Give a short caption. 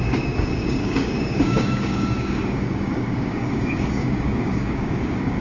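A New York City Subway 4 train of R142-series cars arriving on the elevated tracks with a steady rumble.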